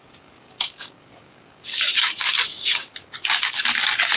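Paper hand puppet being handled close to the microphone: stiff paper rustling and crinkling in quick short strokes, in two spells of about a second each, after one faint tick.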